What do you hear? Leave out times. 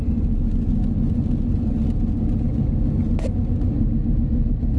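Steady car cabin rumble from a moving car: engine and tyre noise on a wet road, heard from inside the car.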